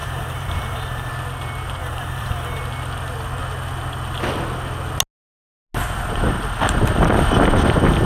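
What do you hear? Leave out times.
A diesel railcar idling in the distance, heard as a steady low hum, under irregular outdoor noise.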